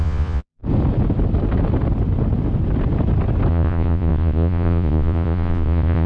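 Steady wind rush over the microphone of a Royal Enfield Himalayan motorcycle cruising on a highway. It follows a brief silent gap just under a second in.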